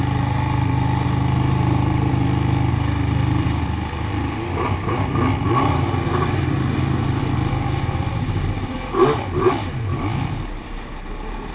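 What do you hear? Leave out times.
Stand-up jet ski's engine running steadily at speed with water splashing around the hull.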